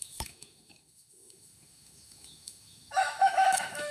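A rooster crows once, a call of a little over a second about three seconds in that falls in pitch at its end. A single sharp click comes under half a second in.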